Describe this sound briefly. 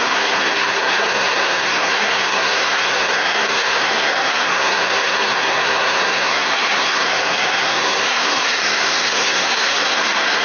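Freight cars of a Florida East Coast train, hopper and tank cars, rolling steadily past on steel wheels and rail: a continuous rumble of wheels over the track with a faint high ringing.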